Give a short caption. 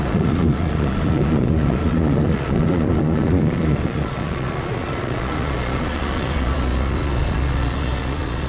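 Steady low rumble and hiss of background ambience with a faint, constant low hum, and no distinct events.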